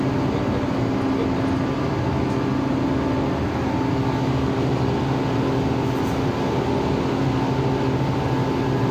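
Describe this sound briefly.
Steady mechanical hum of running chiller plant equipment, with several steady tones that do not change.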